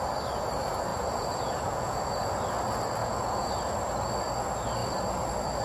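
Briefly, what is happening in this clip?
Outdoor ambience of an insect chorus, a steady high trill, over a steady low background rumble.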